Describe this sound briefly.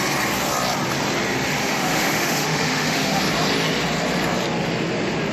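Several 358 modified dirt-track race cars, small-block V8 engines, running hard as the pack laps the track. The engine note rises and falls continuously.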